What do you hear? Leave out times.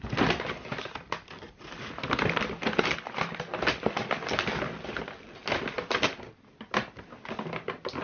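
A bag being handled and rummaged through close to the microphone.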